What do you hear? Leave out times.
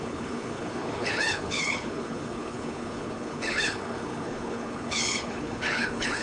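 Gulls calling: about seven short calls scattered through, over the steady hum of an air-conditioning unit.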